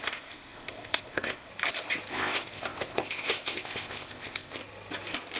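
Plastic packaging wrap being punctured and torn open, a run of irregular crinkles and crackles, densest about one and a half to two and a half seconds in.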